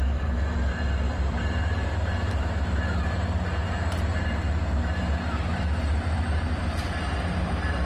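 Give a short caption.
Metrolink diesel locomotive pulling a commuter train away from the station: a deep, steady engine drone with a faint high whine that rises slowly in pitch.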